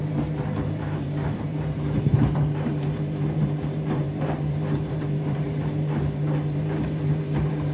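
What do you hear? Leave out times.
Candy front-loading washing machine on a deep rinse.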